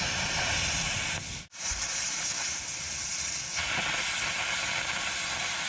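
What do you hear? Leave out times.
Handheld plasma cutter burning through the nut of a bulldozer blade's cutting-edge bolt.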